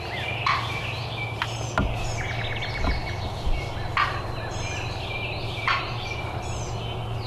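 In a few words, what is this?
turkey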